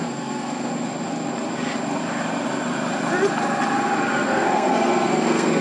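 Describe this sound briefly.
An engine hums.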